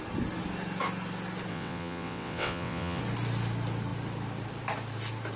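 A steady low machine hum that shifts to a lower, stronger tone about two and a half seconds in, with a few light clicks and knocks over it.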